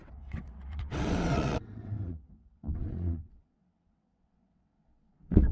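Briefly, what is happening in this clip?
Knocks, thuds and rustling of someone working around a car and getting into the driver's seat.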